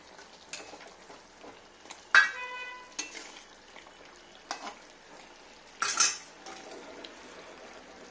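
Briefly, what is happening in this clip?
Scattered metallic clinks of a small steel bowl against the rim of an aluminium cooking pot while rice is layered in by hand, about eight in all.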